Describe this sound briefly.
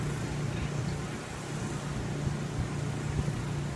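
Gusty wind buffeting the microphone with an uneven low rumble, over a steady low mechanical hum.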